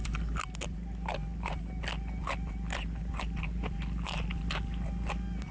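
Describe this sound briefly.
Close-up crunching and chewing of raw, crisp green vegetables.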